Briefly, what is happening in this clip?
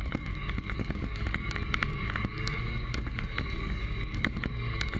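Segway personal transporters riding over a rough dirt and gravel track: a heavy rumble of wheels and vibration, with a steady high whine.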